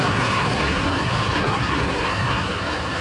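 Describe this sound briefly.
Vehicle moving along a rough dirt road: a steady rush of wind and tyre noise.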